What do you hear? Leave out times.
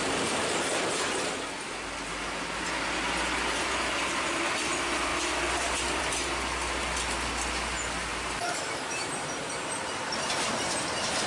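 Heavy diesel trucks running and driving over a railway level crossing.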